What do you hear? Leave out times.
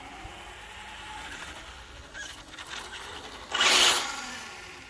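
An RC short-course truck driving on gritty tarmac: its motor whine rises and falls over the rattle of its tyres on the grit.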